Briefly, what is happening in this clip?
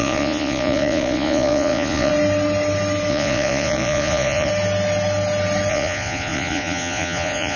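CNC router spindle cutting into a wood board, a steady high-pitched whine over the rushing noise of the dust extraction.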